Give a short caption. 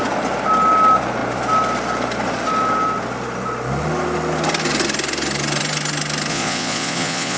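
Cat 287B compact track loader's diesel engine running as the machine drives back and forth, with its backup alarm beeping in three stretches while it reverses. Between the stretches of beeping a loud hiss from the machine dominates.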